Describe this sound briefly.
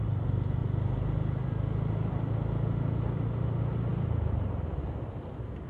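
A freshly tuned RS125 Fi motorcycle's engine under way.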